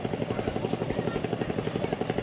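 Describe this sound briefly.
A small engine running steadily.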